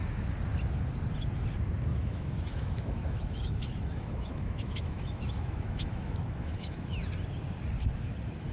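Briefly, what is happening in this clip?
Outdoor shoreline ambience.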